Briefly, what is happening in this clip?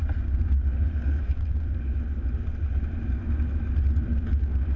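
Wind buffeting a helmet camera's microphone under an open parachute canopy.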